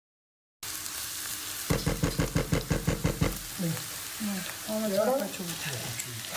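Chopped onion and carrot sizzling as they fry in a nonstick pan, stirred with a silicone spatula; the sound starts abruptly just under a second in. Between about two and three and a half seconds in comes a quick, regular run of about a dozen loud knocks.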